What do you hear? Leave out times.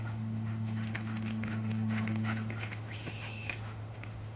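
Yellow Labrador puppy playing with a rubber dog bowl.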